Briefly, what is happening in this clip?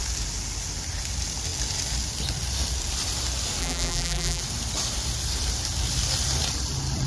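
Chicken skewers and patties sizzling over a charcoal grill, with scattered sharp pops and clicks.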